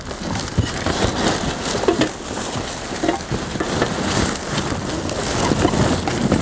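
Cardboard boxes and packaging being rummaged through and pushed aside in a dumpster: steady crunching and rustling with scattered small clatters.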